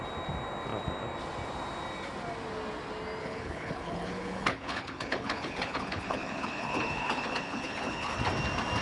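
Right-hand Shvetsov ASh-82T radial engine of an Ilyushin Il-14T being started for the first time: a starter whine at first, then a sharp click about four and a half seconds in as the propeller begins to turn, followed by a slowly rising whine and a growing run of irregular clicks and pops as the engine is cranked and begins to fire.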